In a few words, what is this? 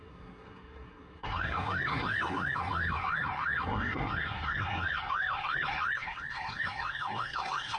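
siren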